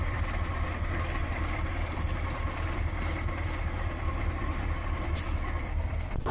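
Truck diesel engine idling steadily with a low rumble. Near the end it cuts abruptly to a louder rushing noise.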